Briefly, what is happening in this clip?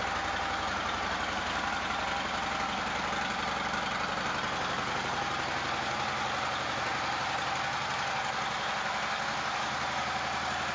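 2012 Harley-Davidson Ultra Limited's Twin Cam 103 V-twin being started.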